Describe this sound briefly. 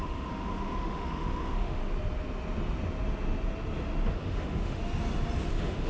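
New York City subway train heard from inside the car.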